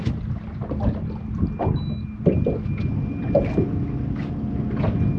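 Small waves slapping against a boat hull, with scattered light clicks and knocks and a faint steady hum.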